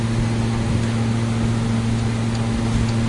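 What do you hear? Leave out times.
A steady low hum that holds one pitch throughout.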